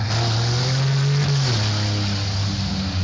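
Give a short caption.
Several demolition-derby cars' engines running and revving together, their pitch rising and falling as they accelerate and ease off.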